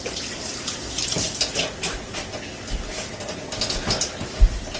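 Irregular splashing and patter of hands being washed at a kitchen sink, with a single low thump near the end.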